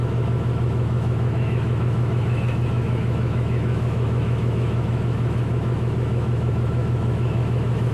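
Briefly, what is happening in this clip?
Fishing boat's engine running steadily under way, a constant low drone that holds unchanged throughout.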